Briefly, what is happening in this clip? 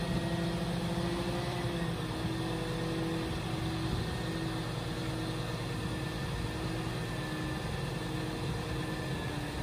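Scania R480 truck's diesel engine running steadily while its hydraulics work the JOAB hooklift arm.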